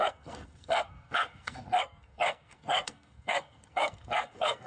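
Dog barking repeatedly, about two sharp barks a second.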